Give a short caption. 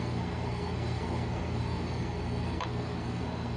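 Steady hum of a rolled ice cream machine's refrigeration unit running under its steel cold plate.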